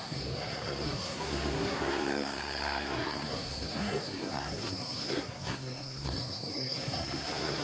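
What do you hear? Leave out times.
Electric RC helicopter (Compass 7HV) flown hard through 3D aerobatics: the rotor blades swish and chop, the sound rising and falling as the pitch is thrown back and forth, over a steady high whine.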